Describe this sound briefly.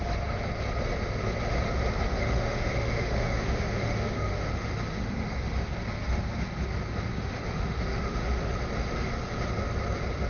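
Motorcycle riding at a steady cruising speed: the engine runs evenly under a constant rush of wind noise.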